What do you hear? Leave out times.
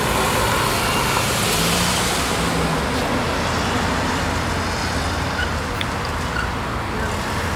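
Cars driving slowly through a parking lot over a steady low engine rumble.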